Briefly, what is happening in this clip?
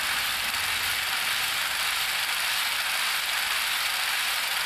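HO scale covered hopper train rolling past, a steady, dense clicking rattle of many small wheels running over the rail joints and the double crossover turnout.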